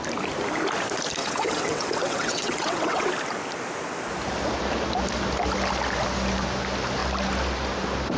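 Double-bladed kayak paddle dipping and pulling through calm river water: irregular splashes, with drops running off the lifted blade. A low steady hum comes in about halfway through.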